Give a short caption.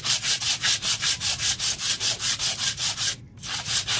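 A metal camshaft holder from a Honda RS150 DOHC head being rubbed back and forth on 120-grit sandpaper laid flat on tile, in runs of quick strokes broken by a few short pauses. It is being lapped down to close up nearly 1 mm of clearance on the camshaft, the play that lets the cam lift and makes the engine noisy.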